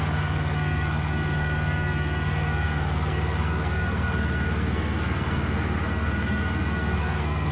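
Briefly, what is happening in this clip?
Ursus tractor engine running steadily while pulling tillage gear across a field.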